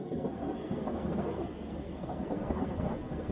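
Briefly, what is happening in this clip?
Riding noise from a moving motorbike: engine and road rumble mixed with wind on the microphone, uneven throughout.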